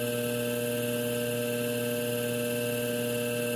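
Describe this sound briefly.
Electric potter's wheel running at a steady speed, its motor giving a constant hum with a higher whine over it.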